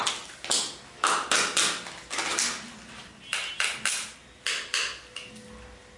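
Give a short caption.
Fingers peeling and crinkling the foil wrapper of a Kinder Joy–style plastic chocolate egg.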